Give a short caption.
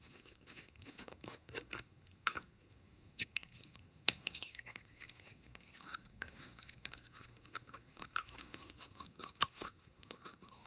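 Plastic bottle of glitter slime being handled and squeezed out.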